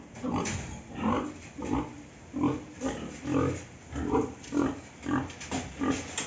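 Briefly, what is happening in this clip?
Domestic pigs grunting.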